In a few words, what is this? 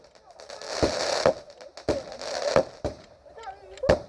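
fireworks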